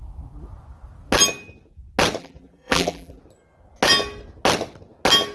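Rock Island Armory 1911 A1 FS pistol in .45 ACP fired seven times in a steady string, about one shot a second or a little faster, with an eighth shot right at the end. Several shots are followed by a brief metallic ring, as of hits on a steel target.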